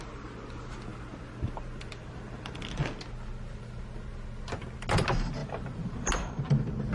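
A wooden door's metal lever handle is worked and the door pulled open. There are a few faint clicks, then loud knocks and clatter about five seconds in and a sharp metallic latch click about a second later.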